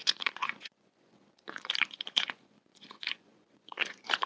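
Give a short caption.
Close-miked crunching and chewing of crunchy food bitten off a stick, in separate bursts of crisp crunches with short pauses between them.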